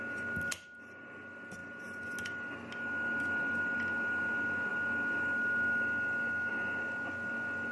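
Audio from a Colibri DDC shortwave receiver on 14 MHz: a steady beat-note whistle from a test carrier over receiver hiss. After a click near the start the hiss drops, then it rises again about three seconds in as the board's contact with its metal box is disturbed. The raised noise floor is a fault that appears when the card sits in its case, a problem the experimenter cannot yet explain.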